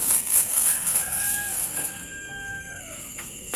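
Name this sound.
rooster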